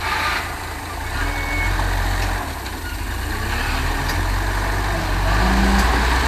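TCM 45 wheel loader's diesel engine running under load while it tips a bucketful of soil into a dump truck, getting louder in the second half.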